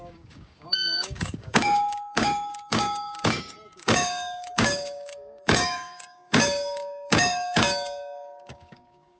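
A shot timer beeps once about half a second in, then a brass-framed lever-action rifle fires ten quick shots over about six seconds. Each shot is followed by the ringing of a struck steel plate target.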